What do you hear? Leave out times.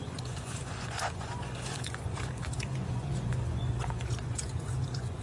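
A person biting and chewing food close to the microphone: scattered crunches and mouth clicks.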